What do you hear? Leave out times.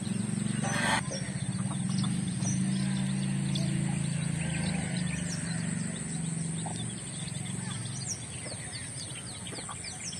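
Free-ranging chickens.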